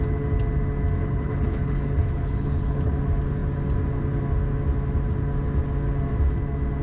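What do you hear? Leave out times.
Cabin noise aboard an Airbus A220-300 taxiing after landing: its Pratt & Whitney PW1500G geared turbofans running at idle, a steady engine whine of several tones over a low rumble.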